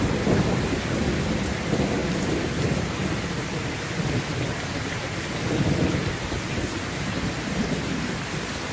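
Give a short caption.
Heavy rain drumming steadily on a metal roof, with low thunder rumbling several times, swelling and fading.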